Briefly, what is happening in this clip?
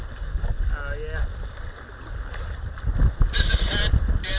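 Wind buffeting the microphone on a kayak in choppy water, with waves slapping and splashing against the hull.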